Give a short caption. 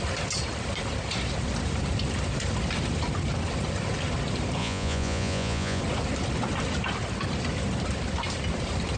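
Heavy rain falling steadily, with scattered sharp ticks of drops striking nearby surfaces.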